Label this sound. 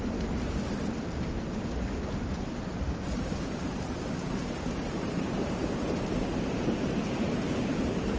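rainstorm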